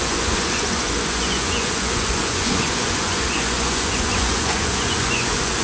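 Honeybees buzzing steadily around an opened hive, with a light knock about a third of half a second in as a wooden hive box is handled.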